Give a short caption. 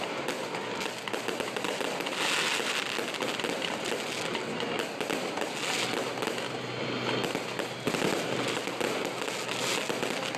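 Aerial fireworks going off in a dense, unbroken barrage of rapid bangs and pops.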